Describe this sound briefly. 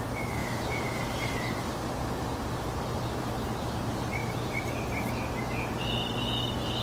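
Small birds singing.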